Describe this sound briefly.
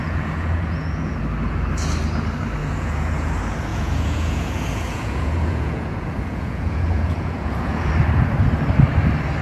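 Steady urban street background: distant road traffic with a constant low hum.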